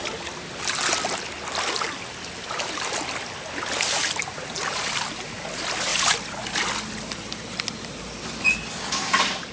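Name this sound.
footsteps in water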